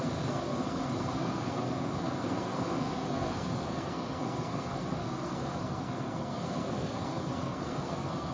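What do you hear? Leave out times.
Outboard engines of wooden outrigger fishing boats running steadily as the boats push through breaking surf, mixed with the rush of the waves.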